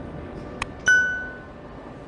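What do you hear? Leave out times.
Subway platform ambience.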